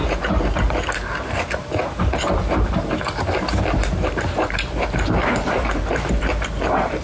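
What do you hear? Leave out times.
Close-miked slurping and chewing of hot-pot noodles in broth: a dense, irregular run of wet mouth clicks and sucking sounds, louder in stretches.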